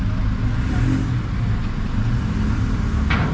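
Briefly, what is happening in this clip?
Vehicle engine heard from inside the cab: a steady low drone.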